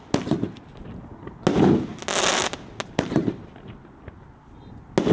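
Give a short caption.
A Happy Family Black Out consumer fireworks cake firing.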